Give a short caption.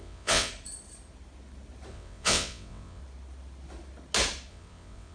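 Bo shuriken (steel throwing spikes) striking a wooden target board one after another.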